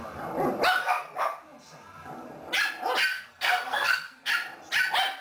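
Small dog yapping in play, a string of short high barks: a few around half a second in, then a quick run of about two or three a second from about two and a half seconds in.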